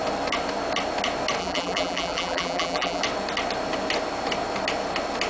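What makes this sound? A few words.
stepper motor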